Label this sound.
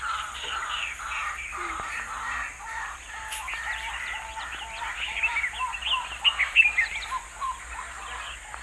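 bird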